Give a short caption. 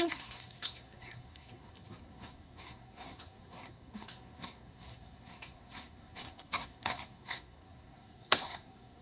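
Close-miked knife and fork cutting a steak on a wooden board: a string of short clicks and scrapes of the cutlery.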